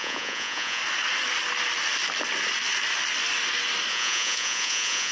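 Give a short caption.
XCMG crawler excavator working: its diesel engine and hydraulics run steadily with a faint steady whine, while scattered knocks of rock come as the bucket scoops a load and swings it over a dump truck.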